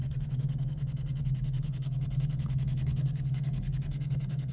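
Steady low drone of a car's engine and tyres heard from inside the cabin while driving slowly.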